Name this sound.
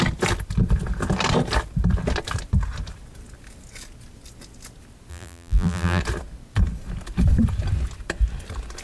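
slime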